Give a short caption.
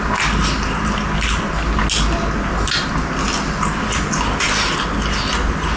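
Close-miked chewing of a fried chicken samosa.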